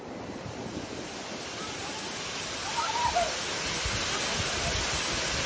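Waterfall pouring over boulders into a rock pool: a steady rush of falling water that grows gradually louder, with low buffeting on the microphone from about halfway through.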